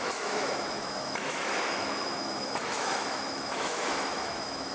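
CO2 laser marking machine running while it engraves wood: a steady rushing noise with a constant thin high whine over it.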